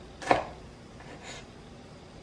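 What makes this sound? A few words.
knife chopping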